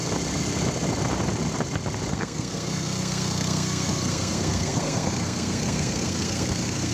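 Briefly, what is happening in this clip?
Motorcycle engine of a tricycle (motorcycle with sidecar) running steadily on the move, with a steady rush of wind and road noise.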